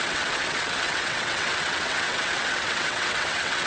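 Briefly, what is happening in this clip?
Flex-wing microlight trike in level cruise: its engine and pusher propeller running steadily at constant power under a loud, unchanging rush of wind over the microphone.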